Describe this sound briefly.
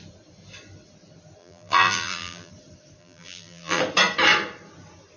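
Metal kitchen utensils and pots clinking and clattering in a few separate knocks.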